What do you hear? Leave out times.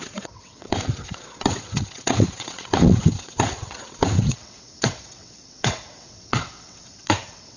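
A machete chopping a bamboo stalk: a long series of sharp blows.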